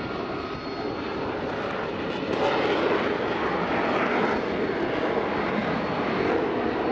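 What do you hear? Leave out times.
Harrier jump jet's Rolls-Royce Pegasus engine running as the jet comes in to land.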